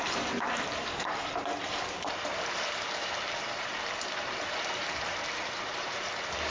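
Pressure-cooked pork cubes sizzling in a frying pan as their cooking liquid boils off, stirred with a wooden spoon. A few sharp clicks come in the first couple of seconds, then a steady sizzle.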